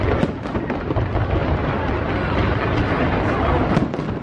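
Fireworks display: a continuous barrage of shells bursting and crackling, with two sharp bangs, one about half a second in and one near the end.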